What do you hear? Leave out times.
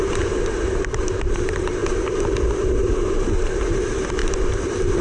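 Whitewater rapids rushing loudly around a kayak, heard close up on an action camera, with spatters of water hitting the camera housing as sharp crackles.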